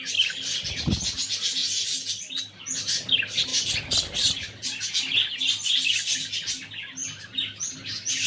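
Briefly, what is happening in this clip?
A group of budgerigars chattering and warbling without pause, a dense mix of quick chirps and squawks.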